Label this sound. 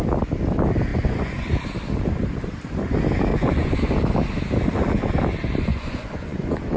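wind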